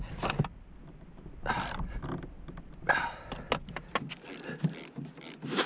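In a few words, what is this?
impact wrench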